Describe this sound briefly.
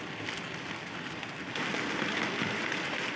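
Bachmann model 2-6-0 locomotive and goods wagons running on model railway track: a steady whirring rattle that grows louder.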